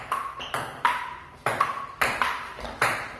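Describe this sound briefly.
Table tennis rally: the ball clicks in quick alternation off the paddles and the wooden table.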